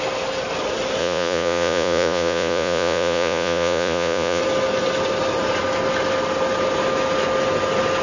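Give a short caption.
Solar tubewell pump set running with a steady mechanical hum.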